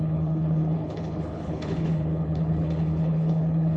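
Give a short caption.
John Deere 8.1G natural-gas engine of a Blue Bird Xcel 102 CNG transit bus, heard from the rear seats, running under load with a steady drone. The drone eases off and picks up again a few times.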